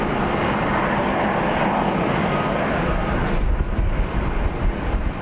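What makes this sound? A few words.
jet airliner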